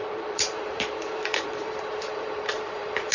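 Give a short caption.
Flush cutters snipping 3D-printed plastic support struts off a printed part, giving scattered sharp clicks and snaps.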